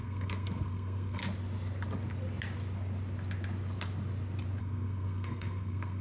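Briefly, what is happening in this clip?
Irregular light metallic clicks and ticks as a fold-out hex key set is worked on a screw in a Honda EU3000i generator's plastic housing.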